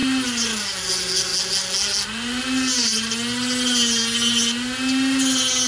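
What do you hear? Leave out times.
Dremel rotary tool on a flex shaft spinning a cutting wheel into a scope ring. Its high whine keeps sagging in pitch and recovering as the wheel bites and eases off.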